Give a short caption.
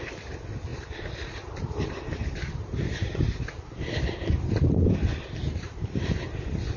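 Heavy, wheezy breathing of a person walking on a dirt road.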